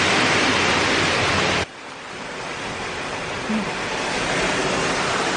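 Ocean surf washing over rocks, a steady rush of waves. About one and a half seconds in it drops suddenly to a quieter rush that builds back up.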